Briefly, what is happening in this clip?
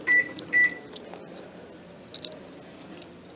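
LG convection microwave's control-panel beeps as its buttons are pressed to start convection preheating.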